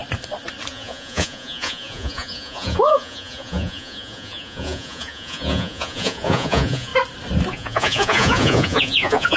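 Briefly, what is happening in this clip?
Chickens clucking as they feed, with quick taps of pecking at scattered grain.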